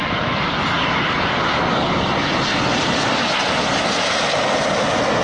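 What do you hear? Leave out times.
Twin-engine jet airliner on final approach passing low overhead.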